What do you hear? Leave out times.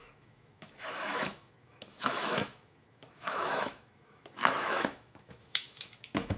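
A blade slitting the plastic shrink wrap on trading-card hobby boxes.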